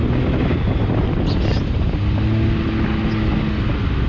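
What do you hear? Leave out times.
Can-Am Maverick X3 XRC Turbo's turbocharged three-cylinder engine running hard over sand, its pitch rising and falling again and again as the throttle is opened and eased. Wind and driving noise lie beneath it throughout.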